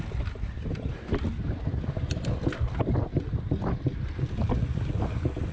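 Mountain bike riding on a dirt singletrack: wind buffeting the microphone as a steady low rumble, with tyre noise on dirt and frequent sharp clicks and rattles from the bike over bumps.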